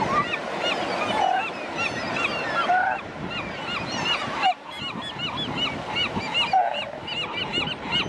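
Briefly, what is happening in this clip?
A crowd of gulls calling constantly, many short, arched cries overlapping one another.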